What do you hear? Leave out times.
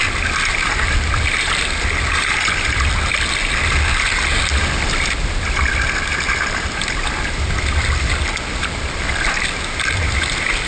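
Kayak paddle strokes in calm water.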